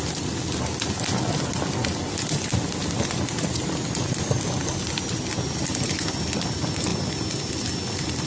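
Wood fire crackling: a steady low rumble of burning logs with irregular sharp pops and snaps.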